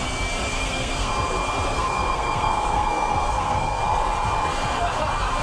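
Leaf blower running flat out, its nozzle blasting air into a man's open mouth: a steady rush of air with a high whine that climbs briefly at first, then holds steady.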